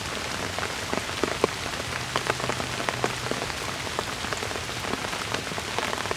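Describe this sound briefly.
Steady rain falling, a constant hiss with many individual drops ticking and splashing close by throughout.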